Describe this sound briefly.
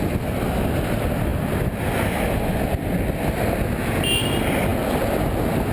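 Wind buffeting the microphone of an action camera on a moving bicycle, a steady rushing rumble mixed with road noise.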